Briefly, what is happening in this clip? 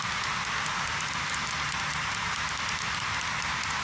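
HO scale model freight cars rolling past over track, their small metal wheels clicking rapidly and irregularly over rail joints above a steady rolling hiss and rumble.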